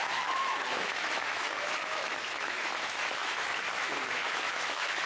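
Congregation applauding with steady, dense clapping, and a voice or two calling out about the first second.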